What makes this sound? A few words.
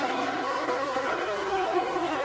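train horn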